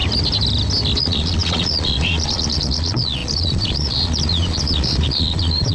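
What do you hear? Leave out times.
Many small birds chirping and twittering at once, a dense run of short overlapping calls with no break, over a steady low rumble.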